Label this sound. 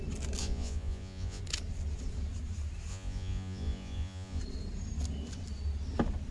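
pistol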